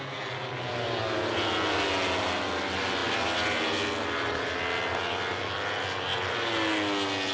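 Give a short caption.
MotoGP racing motorcycles' 1000 cc four-cylinder four-stroke engines at high revs, bike after bike passing close by, the pitch of each dropping as it goes past.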